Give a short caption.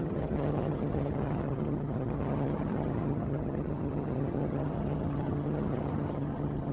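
Wind rushing over the microphone of a moving motorcycle, with the Kawasaki Z1000's inline-four engine and road noise underneath.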